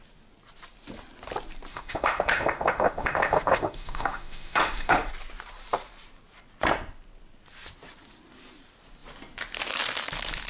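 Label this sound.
plastic bag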